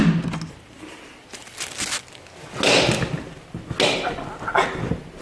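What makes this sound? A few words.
cordless drill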